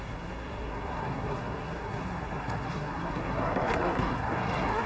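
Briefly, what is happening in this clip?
Steady traffic hum at a roadside.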